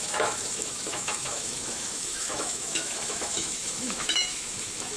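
Steady sizzling of a raclette grill melting cheese and cooking meat, with a few short scrapes and clinks as melted cheese is scraped from the raclette pan onto the plate.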